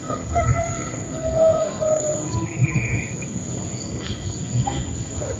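A steady high-pitched insect drone, with a few faint short whistled bird notes in the first half and a brief rasping note about two and a half seconds in.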